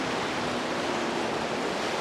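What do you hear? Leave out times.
Ocean waves and surf breaking at an inlet: a steady wash of water noise that swells louder several times as waves come through.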